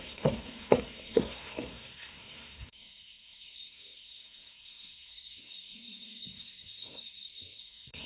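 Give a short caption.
A few soft knocks like footsteps on grass.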